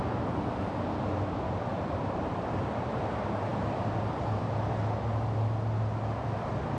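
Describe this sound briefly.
City street traffic: a steady rush of passing cars.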